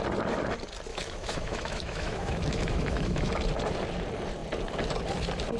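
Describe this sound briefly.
Bicycle ridden down a dirt trail.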